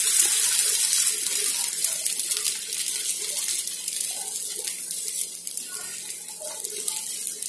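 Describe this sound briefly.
A ladle clinking and scraping in a steel bowl of batter.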